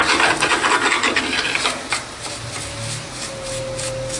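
Hand brush scrubbing the greasy metal mechanism on the underside of an old Elgin sewing machine with diesel: rapid scratchy back-and-forth strokes for about two seconds, then quieter handling.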